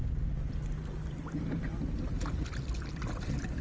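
Wind rumbling on the microphone over water by a boat's hull, with a faint steady hum and a few short splashes as a fish is let go over the side.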